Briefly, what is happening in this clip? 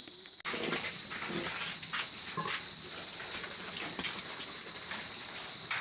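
Insects droning loudly and steadily on one high pitch.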